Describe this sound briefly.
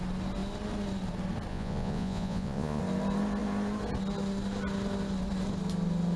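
Peugeot 205 GTi race car's four-cylinder engine heard from inside the cabin, pulling under load.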